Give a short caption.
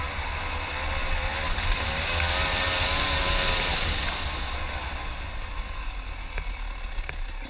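Beta 300RR two-stroke dirt bike engine running under load as the bike climbs a rocky trail, with heavy low wind rumble on the helmet-mounted microphone.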